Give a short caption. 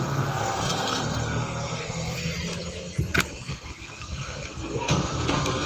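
A steady low engine hum.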